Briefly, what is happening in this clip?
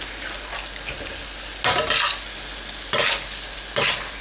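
Metal spatula scraping and knocking against a wide stainless steel pan as raw chicken pieces are mixed into a spiced masala over a steady sizzle on high heat.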